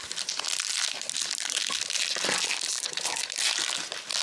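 Foil wrapper of a Panini Prizm trading-card pack crinkling and tearing as it is ripped open by hand, with a continuous crackle that dips briefly near the end.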